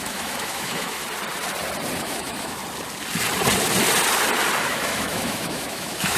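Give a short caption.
Ocean surf.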